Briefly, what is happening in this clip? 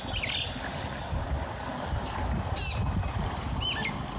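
Wild birds chirping and calling on and off.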